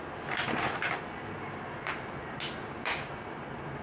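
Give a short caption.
A metal spoon tapping an eggshell to crack it: about six short sharp taps.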